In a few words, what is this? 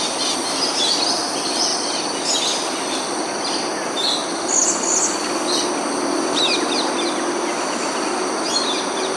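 birds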